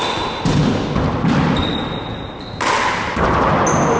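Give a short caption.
A four-wall handball rally.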